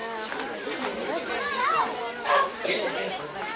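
Several people talking over one another in indistinct chatter, with no clear words.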